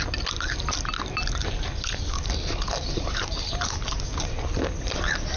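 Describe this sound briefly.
Close-up chewing and biting of deep-fried frog in corn-flour batter, the crisp batter crunching, with frequent short sharp clicks throughout.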